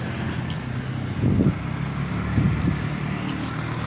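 Night-time city street with a motor vehicle engine running steadily. Two short low thumps on the microphone, about one and two seconds in, are the loudest sounds.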